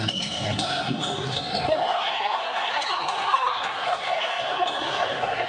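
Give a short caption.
Basketball game sounds in a gym: a ball bouncing on the hardwood court over indistinct calling voices of players and onlookers.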